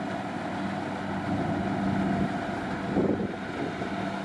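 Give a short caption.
Kubota DC-70 rice combine harvester's diesel engine and threshing machinery running steadily while harvesting, a loud mechanical drone with a deep hum.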